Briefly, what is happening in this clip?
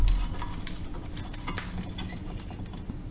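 Hands handling the plastic reels of a Sony ESP Auto Reverse reel-to-reel tape deck: scattered clicks and knocks.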